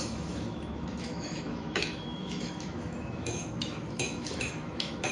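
Metal forks clinking and scraping on ceramic plates as noodles and fried chicken are eaten: a series of short, light clicks, more frequent in the second half.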